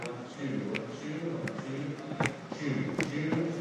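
Indistinct voices talking in a large room, with sharp taps about every three-quarters of a second.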